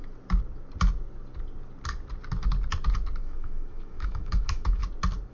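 Computer keyboard being typed on: irregular key clicks, a few per second, stopping shortly before the end.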